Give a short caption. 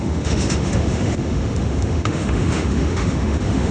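Wind buffeting the microphone outdoors, a steady low rumble that changes abruptly at edit cuts.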